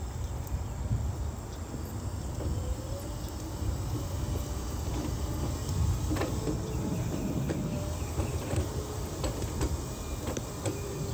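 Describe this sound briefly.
Wheelchair rolling over a brick sidewalk.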